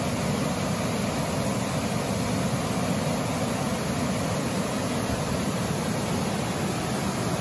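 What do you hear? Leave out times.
Carter Falls, a waterfall in heavy, muddy flow, cascading down sloping rock ledges into a pool: a deep, steady rush of water that never breaks or changes.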